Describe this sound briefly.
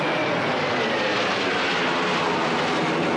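Kawasaki T-4 jet trainer flying past overhead.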